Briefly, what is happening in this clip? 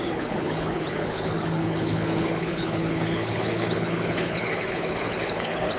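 Songbirds calling and trilling repeatedly over a steady outdoor background hum.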